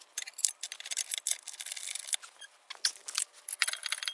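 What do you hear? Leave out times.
Intermittent metallic clicking, scraping and clatter of hand tools and bolts against the underside of a car as a jacking rail is fitted, in bursts with short pauses between.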